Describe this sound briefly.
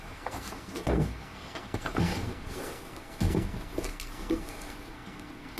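Clear plastic jersey bag crinkling and rustling as it is handled and torn open.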